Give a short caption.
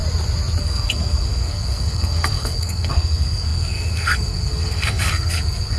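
A steady, high-pitched drone of insects chirring in the undergrowth, over a low rumble. A few short clicks sound through it.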